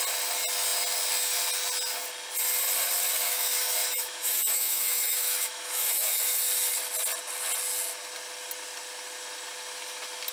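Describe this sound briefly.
Wood lathe running steadily with a motor hum as a wooden blank spins.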